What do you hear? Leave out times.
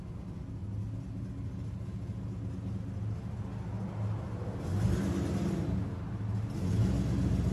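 1971 Chevrolet Chevelle SS V8 running at low speed through a true dual exhaust with an H-pipe and Flowmaster Super 10 mufflers as it pulls in, growing louder as it nears.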